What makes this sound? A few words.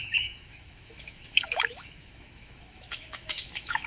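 water splashing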